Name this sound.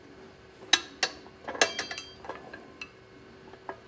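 metal parts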